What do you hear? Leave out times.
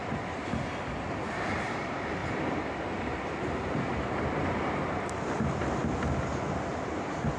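Seoul Subway Line 2 train running into a station and braking to a stop.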